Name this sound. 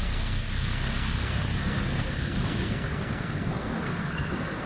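car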